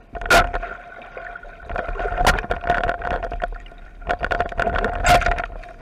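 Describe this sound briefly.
Underwater sound picked up by a camera mounted on a speargun: a steady hum runs throughout.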